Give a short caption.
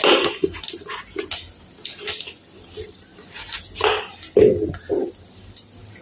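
Steel ladle clinking and scraping against a nonstick kadhai while stirring cumin seeds and bay leaves in hot oil.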